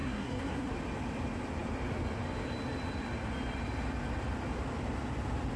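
Double-stack intermodal container cars of a freight train rolling past, a steady rumble of wheels on rail.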